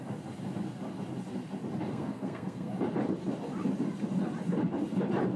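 Seibu 4000 series electric train running, heard from inside the car: a steady low hum of the running gear. From about halfway through, the clickety-clack of the wheels over rail joints grows louder.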